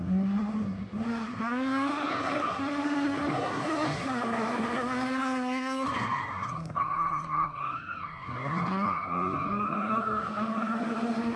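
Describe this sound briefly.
Rally car engine revving hard, its pitch climbing and falling again and again as it is driven through a slalom course, with long tyre squeals while the car slides.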